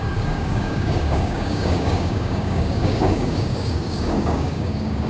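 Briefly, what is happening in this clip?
Guangzhou Metro Line 4 L5 (SFM37) linear-motor train pulling out of the station. Its Times Electric IGBT-VVVF inverter whines over the running noise of the cars.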